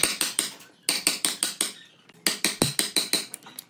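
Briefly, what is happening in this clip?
Wood chisel struck repeatedly, chopping out the waste between saw kerfs in a tree stump.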